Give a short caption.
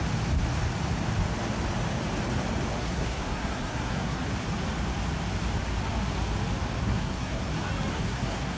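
Steady outdoor background noise.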